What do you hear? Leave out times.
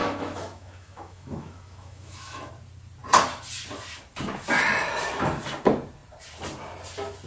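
Metal organ pipes being lifted by hand out of the toe board and rack board: irregular knocks, scrapes and clatters of pipe metal against wood, with short bursts of handling noise.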